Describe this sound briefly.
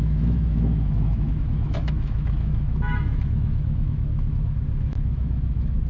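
Steady low rumble of a car driving slowly, heard from inside the cabin.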